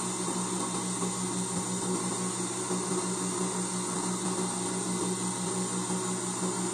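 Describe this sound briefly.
Industrial lockstitch sewing machine running steadily as it stitches fleece, its motor humming with a rapid even stitching rhythm.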